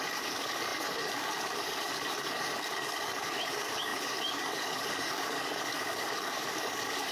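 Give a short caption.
Shallow stream trickling and burbling steadily over stones.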